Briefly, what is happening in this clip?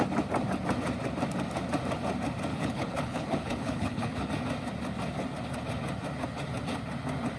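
John Deere tractor's diesel engine runs steadily.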